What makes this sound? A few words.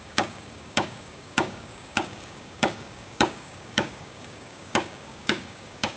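wood chopping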